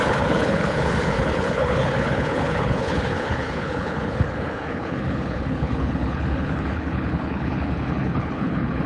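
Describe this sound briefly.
AS350 Squirrel single-engine helicopter flying away after lift-off.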